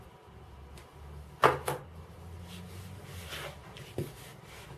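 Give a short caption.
Wooden spoon stirring crumbly currant dough in a plastic mixing bowl.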